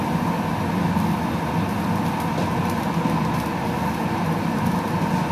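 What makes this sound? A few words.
kitchen hum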